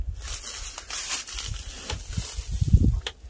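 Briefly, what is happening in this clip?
Crinkling and rustling of dry grass and brush, with a few low thumps.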